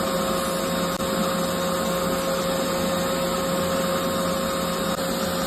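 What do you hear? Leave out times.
Vacuum cleaner running steadily with a constant whine as its nozzle sucks lint off a commercial dryer's lint screen.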